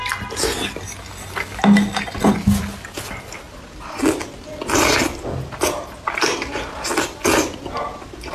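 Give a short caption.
Close-up eating sounds of saucy instant noodles: repeated slurping, wet chewing and mouth noises, with chopsticks clicking against the plate.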